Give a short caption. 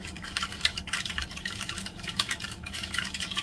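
Small plastic spoon scraping and clicking against the wells of a plastic candy-kit tray while stirring the candy mix: faint, rapid scratching.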